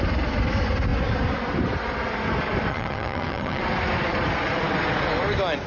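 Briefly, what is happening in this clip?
Helicopter flying low overhead as it comes in to land.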